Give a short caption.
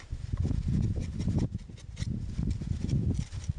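A knife whittling a piece of poplar bark.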